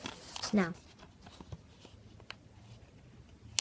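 Sheets of paper and a plastic DVD case being handled: a rustle of paper in the first second, then a few separate small clicks.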